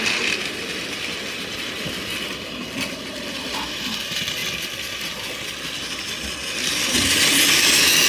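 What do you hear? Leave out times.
Battery-powered toy 100 Series Shinkansen trains running on plastic track: a whirring motor and rattling wheels.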